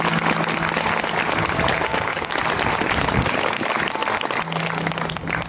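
Crowd of guests applauding steadily, a dense patter of many hands clapping as the bride and groom bow to them.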